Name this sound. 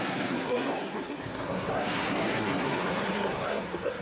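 sea waves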